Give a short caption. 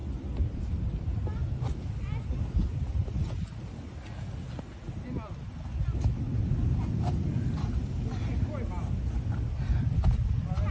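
Steady low outdoor rumble.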